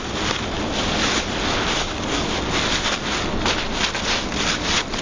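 Loud, steady rushing noise of wind buffeting the microphone, broken by many short crackles.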